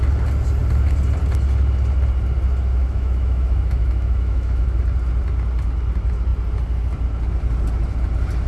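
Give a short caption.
Inside a 2016 MCI D4500CT motor coach at highway speed: a steady low rumble of its Cummins Westport ISX12-G natural-gas engine mixed with road and tyre noise.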